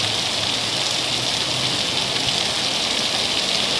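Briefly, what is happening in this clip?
Heavy rain pouring down while muddy floodwater rushes along a street, a steady hiss.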